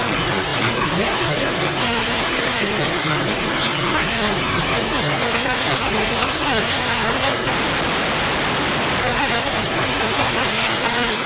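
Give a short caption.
Loud, steady rush of air over a radio-controlled model airplane's onboard camera in flight, with a faint low engine hum that comes and goes beneath it.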